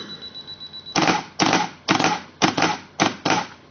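Canon EOS 5D Mark II DSLR firing a five-shot HDR bracket from Magic Lantern: a high, rapid self-timer beeping stops about a second in, then the mirror and shutter clack through a quick run of exposures over the next two and a half seconds.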